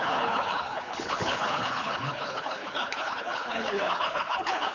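Studio audience laughing loudly and continuously.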